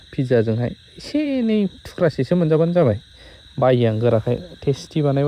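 A man's voice in long, drawn-out phrases with gliding, wavering pitch, in short breaks, over a faint steady high-pitched whine.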